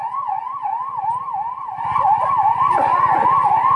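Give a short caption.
Ambulance siren sounding, loud.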